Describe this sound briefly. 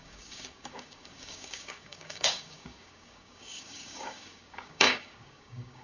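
Light handling sounds of a tailor's tape measure and yarn being moved on a wooden tabletop: faint rustling with scattered small clicks and taps, two of them sharper.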